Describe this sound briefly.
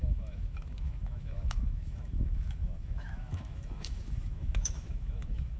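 Sharp clicks of golf clubs striking balls on a driving range, about seven scattered strikes over a steady low rumble of wind on the microphone.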